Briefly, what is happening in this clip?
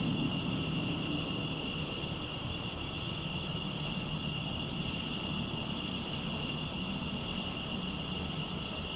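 A steady night chorus of crickets, chirping without a break over a faint, uneven low rumble.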